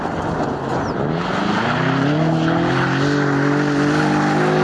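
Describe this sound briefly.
Opel Corsa B GSi's 1.6-litre 16-valve four-cylinder engine revving hard on a gravel rally stage, its pitch climbing and dropping back again and again as the car accelerates, shifts and lifts off through the corners.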